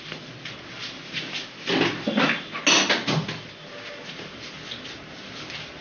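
Handling noises during wet cupping: a few brief rustles from gloved hands working with the cups and tissue, and one sharp click about two and a half seconds in, in a small room.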